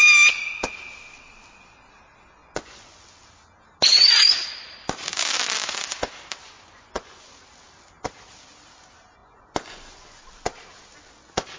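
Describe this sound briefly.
Stealth Fireworks 'Seismic Shock' barrage firing shot by shot.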